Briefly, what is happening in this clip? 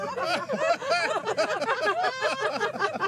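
A group of about six adults laughing together, many voices overlapping continuously: deliberate laughter-yoga laughing, kept going on purpose for as long as they can.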